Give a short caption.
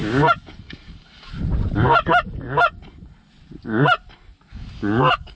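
Canada goose honks: short calls over and over, singly and in quick runs of two or three.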